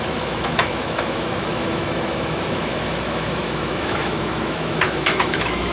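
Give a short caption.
JCB 3DX backhoe loader's diesel engine running steadily while the backhoe arm works, with a few sharp knocks.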